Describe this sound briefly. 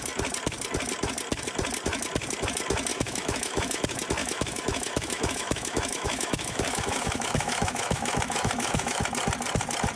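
A 1926 International Harvester M type 3 HP stationary engine running on a petrol/kerosene mix: a fast, even mechanical clatter that goes on without a break.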